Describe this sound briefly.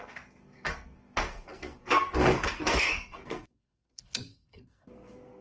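Clicks and knocks of fluorescent tubes and a plastic diffuser cover being handled and snapped into a ceiling light fixture. After a brief cut, a faint steady hum.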